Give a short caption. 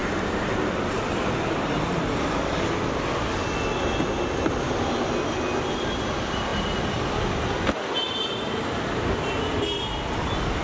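Steady street traffic noise, with a few short high tones and faint voices over it.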